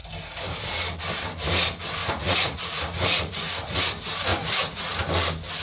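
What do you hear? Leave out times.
Handsaw rip-cutting along a wooden board.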